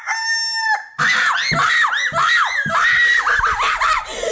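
Girls screaming in fright at a small animal with a tail they have just found. One long, high, steady scream comes first, then about a second in several voices break into overlapping, rising-and-falling shrieks.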